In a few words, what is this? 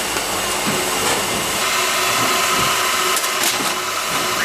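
street ambience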